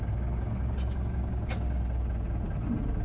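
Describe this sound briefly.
UTB Universal 650 tractor's diesel engine running steadily, heard from inside the cab.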